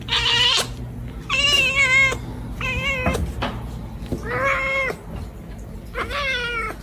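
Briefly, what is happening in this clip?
A cat meowing over and over, about nine loud, drawn-out meows, some wavering in pitch.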